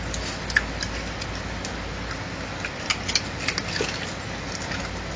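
Scattered light clicks and small wet splashes: ice cubes knocking about in a plastic bowl of water as an American Eskimo Dog pushes her muzzle in to fish them out. A few clicks are a little louder, near the middle.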